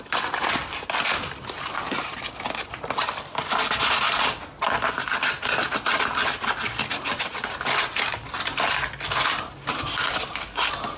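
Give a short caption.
Sandpaper rubbed by hand over a Porsche 996 brake caliper in rapid back-and-forth strokes, with a few brief pauses. The sanding strips the old peeling lacquer and faded paint and smooths the caliper ready for repainting.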